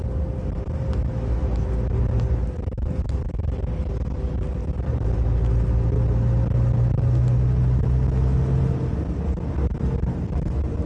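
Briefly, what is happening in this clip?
A city bus in motion, heard from inside the cabin: a steady low engine and road rumble.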